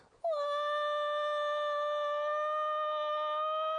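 A voice holding one long, loud, high-pitched wail, like a cry, starting about half a second in and staying on one note throughout.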